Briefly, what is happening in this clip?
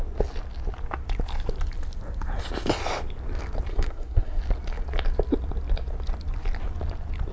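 A person eating cake close to the microphone: small wet bites and chewing.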